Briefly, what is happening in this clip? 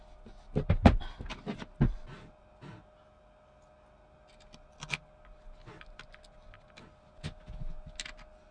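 Irregular metal clinks, knocks and taps as parts of a restored Astra pillar drill's cast-iron head are handled and fitted by hand, with an adjustable spanner worked on the spindle nut.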